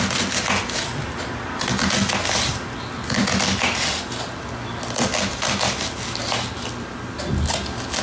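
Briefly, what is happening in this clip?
Kitchen knife finely chopping an onion on a wooden cutting board: runs of quick taps against the board with short pauses between them.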